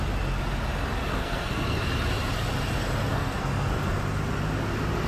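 Steady low rumble of road traffic mixed with wind on the microphone while cycling.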